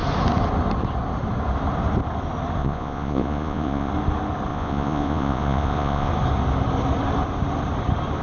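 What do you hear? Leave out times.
Steady engine noise with a constant drone throughout.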